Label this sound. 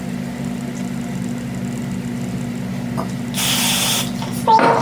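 spray bottle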